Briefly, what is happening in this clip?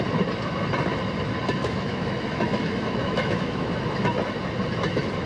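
Railroad motorcar (speeder) running along the track: a steady engine and wheel noise with scattered clicks as the wheels pass over rail joints.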